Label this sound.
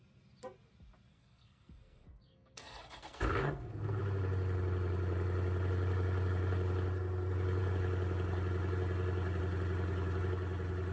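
car engine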